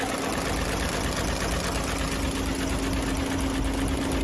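Isuzu Giga truck's diesel engine idling, heard close up in the engine bay: a steady clatter with a steady hum under it.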